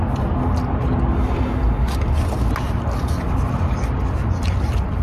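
Steady low rumble of outdoor background noise, with one sharp click about halfway through.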